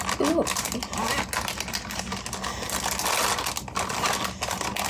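Quick, irregular small clicks, taps and rustles of makeup containers and packaging being handled and rummaged through, busiest about halfway through.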